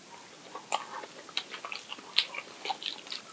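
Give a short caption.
A person chewing a mouthful of buffalo chicken sub close to the microphone: faint, irregular wet clicks and smacks of the mouth.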